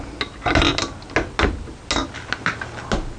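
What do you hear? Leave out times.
Small aluminium engine parts handled on a workbench while a cylinder is fitted to a miniature V6 engine.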